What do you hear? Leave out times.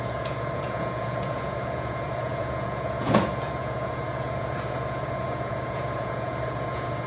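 Steady low hum with a faint thin high tone, a bench's room background, broken by a few light clicks and one sharper knock well into the stretch.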